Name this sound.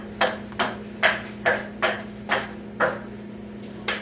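knocking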